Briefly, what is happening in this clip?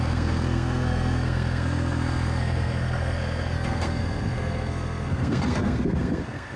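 Bobcat S70 skid steer's small three-cylinder diesel engine running steadily as the machine moves.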